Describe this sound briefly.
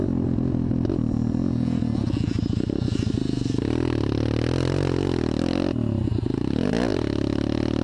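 Motocross dirt bike engine heard from on board, revving up and dropping off again and again as the rider accelerates down straights and backs off for jumps and corners.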